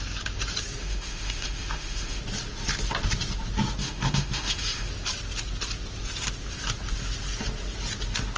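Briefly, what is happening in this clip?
Origami paper being folded and creased by hand: faint rustling and crinkling with sharp creasing crackles at irregular moments, a few of them louder.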